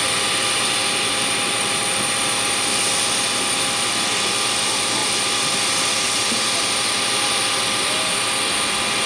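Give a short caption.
Steady turbine whine of a parked Boeing 737's auxiliary power unit: several held tones over an even rushing hiss, with no change in pitch or level.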